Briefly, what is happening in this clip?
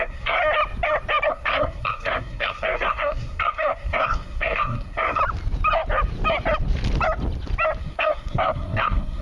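Beagle pups baying on a scent trail.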